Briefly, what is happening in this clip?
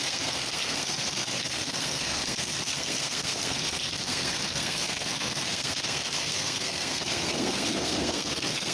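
Heavy rain falling steadily.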